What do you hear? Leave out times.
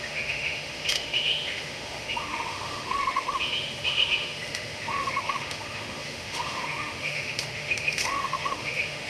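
Small birds chirping and calling in the garden trees: many short calls, repeated and overlapping, at two pitches.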